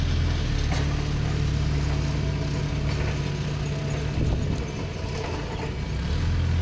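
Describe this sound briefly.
Engine running and being revved in steps, its pitch and loudness rising and falling.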